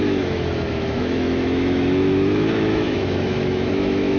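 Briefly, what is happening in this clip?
Motorcycle engine running while riding, its pitch rising and falling repeatedly as the throttle is opened and eased off, over a steady rushing noise.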